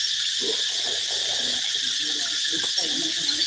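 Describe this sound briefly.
Steady, high-pitched chorus of forest insects droning without a break, with a few soft low knocks.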